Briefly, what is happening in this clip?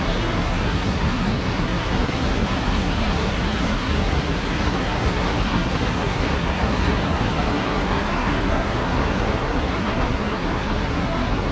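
Big Almaty River's white water rushing steadily down its concrete channel.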